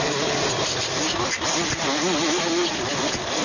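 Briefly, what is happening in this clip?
Petrol line trimmer running at full revs through thick grass.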